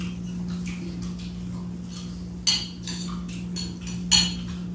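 Metal spoons clinking and scraping against bowls as people eat, with a few short sharp clinks, the loudest about two and a half and four and a half seconds in. A steady low hum runs underneath.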